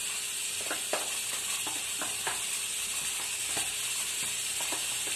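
Onion frying and sizzling in margarine in a frying pan over a steady hiss, with irregular scrapes and taps as a spatula scrapes mashed cooked pumpkin out of a plastic bowl into the pan.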